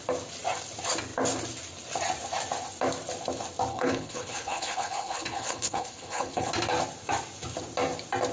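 Wooden spatula scraping and tapping against a nonstick kadai while stirring eggs scrambling with sautéed vegetables, in irregular strokes several times a second. Steady sizzling of the eggs frying in oil runs underneath.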